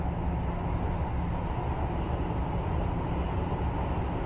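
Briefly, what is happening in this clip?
Tokyo Metro Marunouchi Line subway train running through a tunnel, heard from inside the front car: a steady, loud rumble of wheels on rail.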